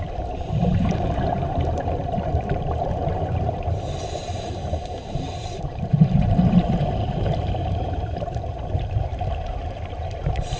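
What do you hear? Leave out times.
Scuba diver breathing through a regulator underwater.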